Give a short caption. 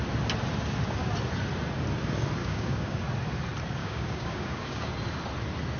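Steady low rumble and hiss of a busy street-side pho stall while hot broth is ladled into a bowl of pho.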